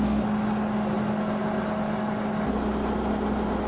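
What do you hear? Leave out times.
KiHa 20 diesel railcar's DMH17 diesel engine running steadily, a constant drone with a steady hum.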